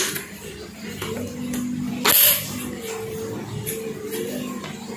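Metal handling clicks from a shaft assembly with two pillow block bearings and a V-belt pulley being held and turned in the hands: a small click just after the start and a sharp, louder one about two seconds in, over a faint hum.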